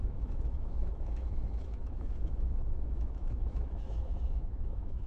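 Pickup truck driving on a back road: a steady low rumble of engine and tyres.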